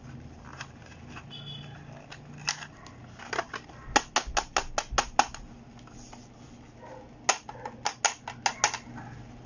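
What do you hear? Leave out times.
A hard plastic toy makeup compact handled by hand: several quick runs of sharp clicks and taps, with quieter handling noise between them, as the lollipop-shaped compact is picked up and opened.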